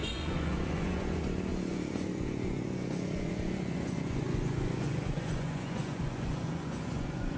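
Motor vehicle engine running steadily, a low hum whose pitch drifts a little up and down.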